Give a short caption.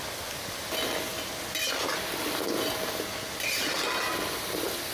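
Semolina fritters deep-frying in oil in a metal wok, a steady sizzle, with a perforated metal slotted spoon scraping and clinking against the wok as the fritters are stirred and lifted out.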